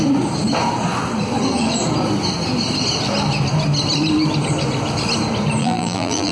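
Birds chirping in short calls over a steady background of outdoor noise, with faint distant voices.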